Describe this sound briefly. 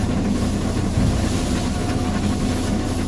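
Truck-wash water spray pounding on a semi-truck's windshield and cab, heard from inside the cab over the low steady hum of the idling diesel engine.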